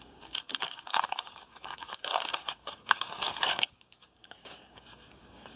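Plastic wrapper of a 1988 Fleer baseball card rack pack being torn open and crinkled by hand. It stops suddenly about three and a half seconds in.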